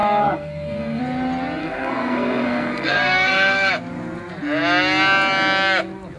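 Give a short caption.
A penned herd of longhorn cattle mooing, many animals calling over one another with no break.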